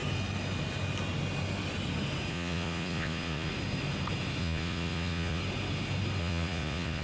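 Steady low outdoor background rumble with a faint hum, and a few faint short chirps about a second and a half, three and four seconds in.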